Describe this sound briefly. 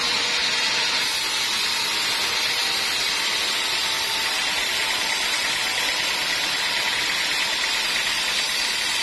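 Band sawmill running steadily, its blade sawing through a teak log, with an even, unbroken machine noise.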